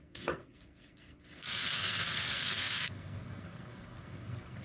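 A spice can tapped over a bowl to sprinkle seasoning: two sharp knocks about half a second apart, then a loud steady hiss of about a second and a half, followed by a fainter hiss that cuts off suddenly.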